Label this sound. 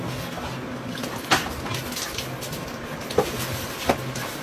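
knocks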